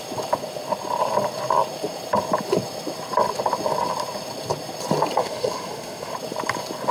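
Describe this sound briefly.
Underwater ambience picked up through a camera's waterproof housing.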